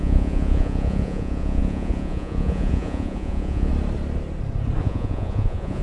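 A TVS Apache RTR 200's single-cylinder engine running steadily while the bike is ridden at low speed, with wind rushing over the onboard microphone. About four and a half seconds in, the engine note changes.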